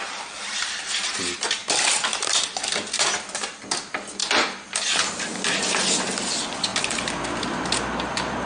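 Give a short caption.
Hard objects clattering.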